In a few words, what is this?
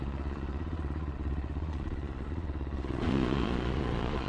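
motorcycle engine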